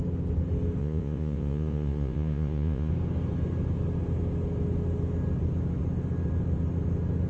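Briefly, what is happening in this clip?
Bus engine and road noise heard inside the cabin while cruising along a highway: a steady drone with several constant engine tones.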